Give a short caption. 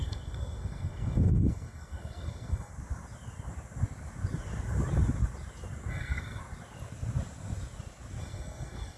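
Outdoor ambience with a low rumble of wind on the microphone.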